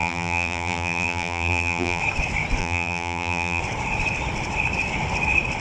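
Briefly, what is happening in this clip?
Spinning fishing reel cranked close to the microphone, a steady, slightly pulsing whir from its gears and rotor.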